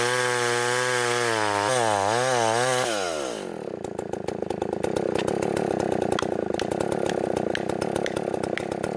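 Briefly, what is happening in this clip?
Husqvarna L77 two-stroke chainsaw cutting into a white oak log, its engine pitch wavering up and down under load.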